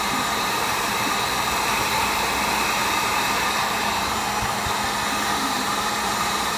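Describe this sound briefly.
Wagner heat gun blowing steadily, heating the Galaxy S7's back glass to soften its adhesive.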